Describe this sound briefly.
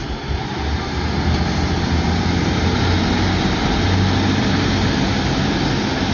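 Northern diesel multiple units at a station platform.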